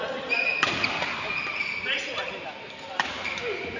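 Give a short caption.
Badminton doubles rally: sharp smacks of rackets hitting the shuttlecock, several times, and squeaks of court shoes on the sports mat as players lunge and turn.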